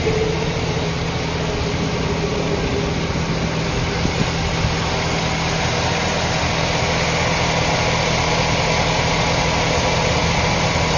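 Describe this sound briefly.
2007 Chevrolet Silverado pickup's engine idling, heard close up in the open engine bay.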